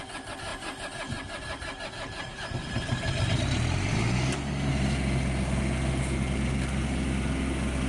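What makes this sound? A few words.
skid steer loader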